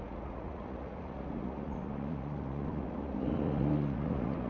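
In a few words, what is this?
light aircraft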